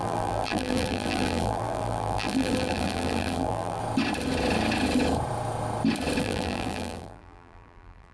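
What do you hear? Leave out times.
MIG welder laying short stitch welds along a new steel outer sill panel on a VW T4 van.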